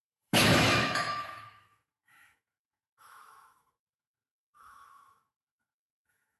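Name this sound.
barbell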